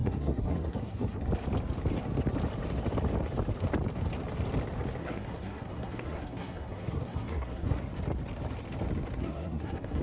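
Wind buffeting the microphone in a steady, gusty low rumble, mixed with the running of a golf cart driving along the course.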